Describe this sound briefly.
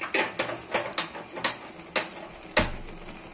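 A run of sharp, irregular clicks and knocks.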